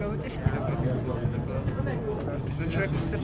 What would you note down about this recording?
open air pub in the middle of small garden colony.